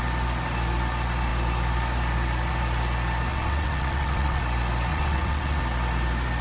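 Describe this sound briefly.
Belarus MTZ 820 tractor's four-cylinder diesel engine running steadily under load while pulling a disc plough, heard from inside the cab. The engine speed stays even throughout, with a thin steady whine above the engine note.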